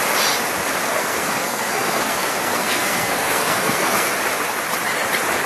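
Steady wash of sea surf breaking on a shore.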